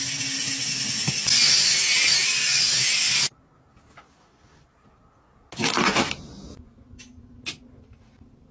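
Cardboard box pushed across a stone floor: a steady scraping rub for about three and a half seconds that grows brighter halfway through. After a pause comes a short loud burst about six seconds in, then a couple of sharp clicks.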